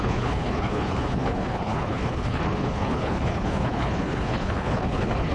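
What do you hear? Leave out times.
Subaru BRZ's 2.0-litre flat-four engine driving at track speed, its pitch rising several times and dropping back as it accelerates and shifts. A steady roar of wind and tyre noise on the low-mounted camera sits under it.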